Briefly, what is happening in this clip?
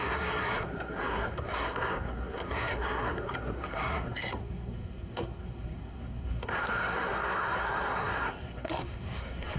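Cricut cutting machine's motors whirring in quick stop-start moves as the blade carriage traces a cut over cardstock on the mat, a cut the owner says the machine is not making.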